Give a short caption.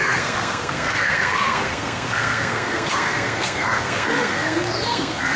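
Crows cawing.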